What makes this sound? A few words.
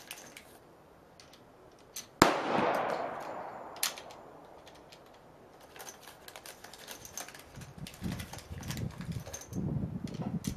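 gunshot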